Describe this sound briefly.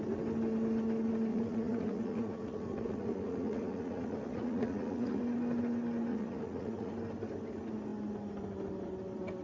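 Ride-on 7½-inch gauge locomotive running along the track pulling a loaded flatcar.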